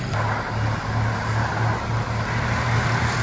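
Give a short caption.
Road traffic.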